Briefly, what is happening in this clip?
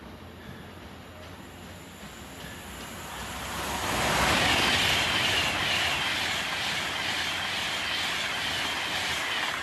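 A container freight train rolls past with a steady rumble and a regular clatter of wagon wheels.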